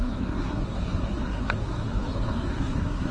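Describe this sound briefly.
Wind rushing over the microphone and mountain bike tyres rumbling on tarmac while riding along a road.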